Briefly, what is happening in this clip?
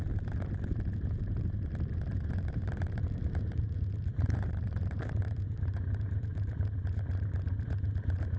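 Motorcycle engine running with a steady low rumble at moderate speed.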